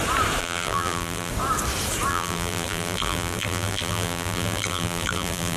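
Crispy fried fish being chewed: a run of sharp crunches in the second half. A few faint short squeaks come in the first half.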